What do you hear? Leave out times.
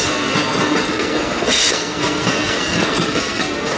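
Amtrak passenger cars rolling past at speed, with wheels rumbling and clicking over the rail joints.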